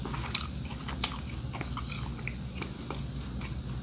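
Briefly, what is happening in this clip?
Close-up biting into and chewing a brisket sandwich on a toasted roll: small, irregular crunchy clicks of bread and meat being chewed over a low steady room hum.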